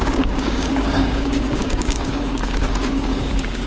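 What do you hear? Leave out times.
Rocky Mountain Altitude full-suspension mountain bike rolling fast down a dirt trail.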